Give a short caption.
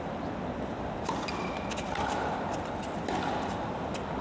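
Tennis rally.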